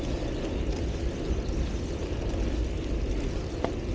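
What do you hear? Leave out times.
Steady low rumble of wind on the microphone and tyre noise from a moving bicycle.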